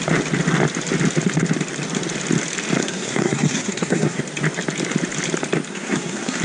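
Bicycle crank turned backwards by hand with a pedal wrench on the left pedal to thread it into the crank arm: rapid, uneven ratcheting clicks of the rear freewheel and chain, with small metallic clinks from the wrench. The clicking stops shortly before the end.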